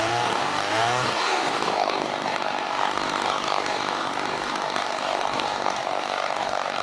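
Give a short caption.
John Deere 40V two-stroke chainsaw cutting through a log under load.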